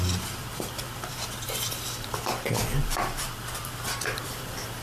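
Wooden boards and wedges of a paskha mold knocking and clicking together as they are handled and fitted into their slots: a few scattered light wooden taps, the sharpest a little past the middle.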